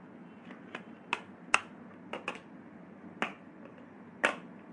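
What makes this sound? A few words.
makeup cases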